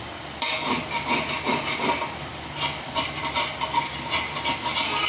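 A spatula scraping through grated carrots and milk in a large metal pot, in quick repeated stirring strokes that start about half a second in.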